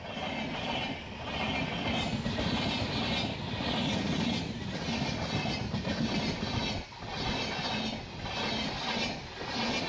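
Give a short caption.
Wheels of an Indian Railways LHB passenger coach running on the track, heard from the moving train.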